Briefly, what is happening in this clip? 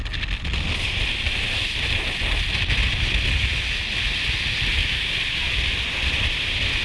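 Loud, steady wind noise on an action camera's microphone from a moving car, over a low road and engine rumble.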